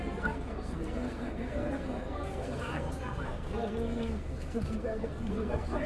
Rahba Kedima, Marrakesh, Marokko - market walk
Marrakesh, Median, walk over market area at Rahba Kedima
(Sony D50, DPA4060)
Marrakesh, Morocco, 25 February 2014